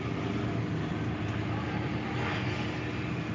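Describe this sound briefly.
Steady running hum of a car's engine heard inside the cabin, with one constant low tone held throughout and a few faint clicks later on.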